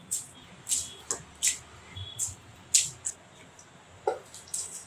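Spiced water and oil boiling in an open pressure cooker, with bubbles popping and spattering in sharp, irregular pops about two a second while basmati rice is tipped in.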